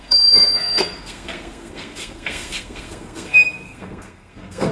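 Lift signal beeps: a loud, high-pitched beep lasting under a second, then a shorter, lower beep about three seconds later. A dull thump comes near the end.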